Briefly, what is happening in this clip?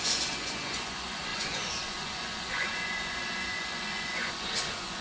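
Steady machine hum and hiss of a CNC steel-plate cutting machine in the workshop.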